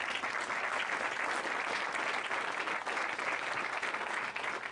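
Audience applauding: dense, steady clapping that starts suddenly and begins to thin out near the end.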